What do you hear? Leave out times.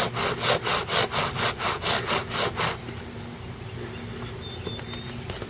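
Bow drill fire-starting.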